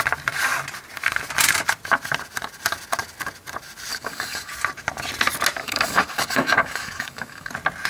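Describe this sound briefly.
A sheet of paper being handled and folded by hand: crinkling and rustling with sharp crisp snaps and scrapes as the folds are made and creased.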